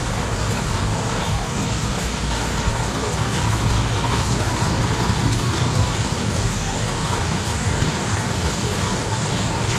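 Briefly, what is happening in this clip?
Live-bait shrimp tank's aeration system running, water churning and bubbling: a steady low hum under an even hiss.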